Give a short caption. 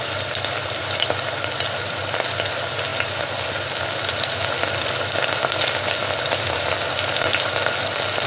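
Chilli sauce with onions and peppers sizzling and bubbling in a nonstick pan while a wooden spatula stirs it, with scattered light clicks.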